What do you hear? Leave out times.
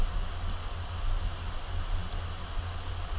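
A few faint computer mouse clicks spread over a steady low hum.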